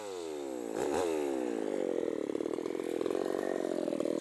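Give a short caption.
Tuned-up New West 588 two-stroke chainsaw cutting through a felled hardwood trunk, the engine running steadily under load.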